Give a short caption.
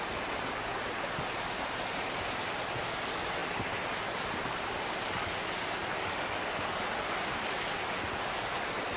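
Steady rush of running water, like a mountain stream, growing gradually louder.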